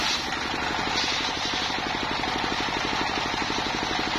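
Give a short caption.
Single-cylinder stationary diesel engine running steadily with a fast, even thudding, driving the circular saw blade of a homemade sawmill as a log is fed through it.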